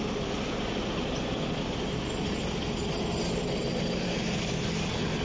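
Steady outdoor background noise with a low rumble, level throughout.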